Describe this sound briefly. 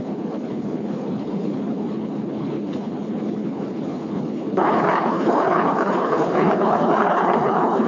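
Jet aircraft noise over a run of cuts.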